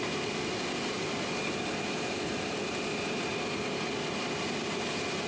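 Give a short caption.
Steady, loud machine noise with a few constant whining tones held throughout, from engines or rotors running at a fixed speed.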